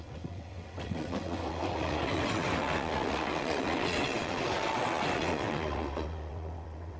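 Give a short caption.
JR West KiHa 40-series diesel railcar passing close by.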